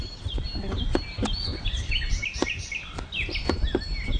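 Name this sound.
knife chopping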